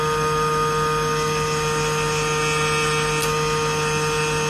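A steady electrical hum, a low tone with a stronger, higher tone above it, unchanging throughout; one faint tick about three and a half seconds in.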